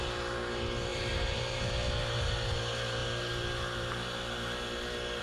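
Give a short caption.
Small outboard motor on a kayak running steadily at cruising speed.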